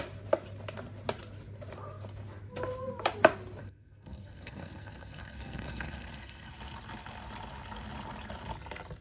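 A few sharp knocks of a tint brush against a plastic tub as hair dye is stirred, then from about four seconds in a steady splashing pour of hot water into the tub of dye.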